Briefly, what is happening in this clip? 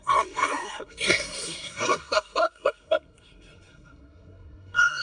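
Two women laughing hysterically: shrieking, wheezing laughter in uneven bursts.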